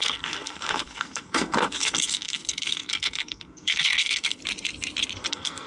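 Small metallic clicks and jingles of a swimbait's treble hooks and a wire leader's snap being handled and clipped together, with a brief rustle about three and a half seconds in.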